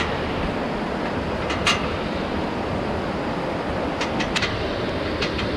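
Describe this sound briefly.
Steady rush of a strong waterfall, with scattered sharp clicks and knocks from hands and feet working a steel rung ladder on the rock face.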